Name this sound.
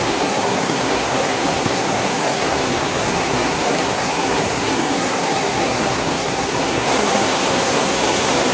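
waterfall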